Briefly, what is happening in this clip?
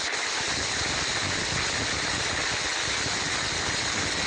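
Heavy rain pouring steadily, a dense, even hiss of drops.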